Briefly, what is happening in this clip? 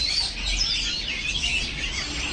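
Many small caged songbirds chirping at once, a constant overlapping chatter of short high calls.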